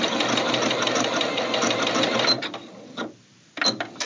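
Janome Skyline 6 computerized sewing machine stitching a wide decorative stitch at a steady, even rhythm, the feed dogs moving the fabric back and forth; it stops about two and a half seconds in, followed by a few light clicks.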